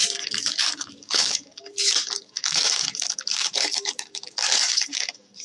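Foil wrapper of a Topps baseball card pack being torn open and crinkled in the hands, in irregular bursts of crinkling, loudest about three and five seconds in.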